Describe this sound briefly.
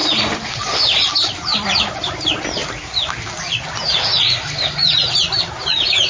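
Birds chirping continuously.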